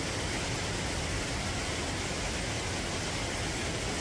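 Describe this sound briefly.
Waterfall and rapids: water rushing steadily over rock ledges in an even, unbroken wash of noise.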